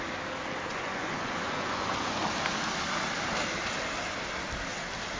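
A car driving past at low speed, its tyre and engine noise swelling about one and a half seconds in and easing off again.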